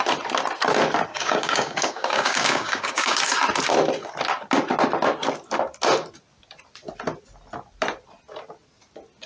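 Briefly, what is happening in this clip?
Plastic parts of an Arnica Bora 4000 vacuum cleaner clicking, knocking and rubbing by hand as a replacement motor and its plastic mount are fitted and pressed into the housing.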